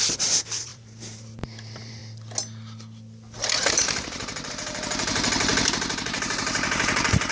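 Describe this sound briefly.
Yanmar single-cylinder air-cooled diesel engine on a go-kart. A few clicks and a low steady hum come first.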